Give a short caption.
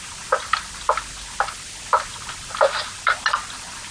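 Serving spoon clinking and scraping against a pan and plate as beans are dished out.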